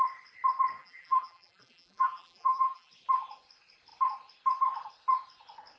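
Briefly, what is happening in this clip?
Collared owlet (collared pygmy owl) hooting: short mellow whistled notes, all at one pitch, repeated in quick groups of two to four, like its "wüp-wüwü-wüp" phrase. Behind it runs a steady high insect trill.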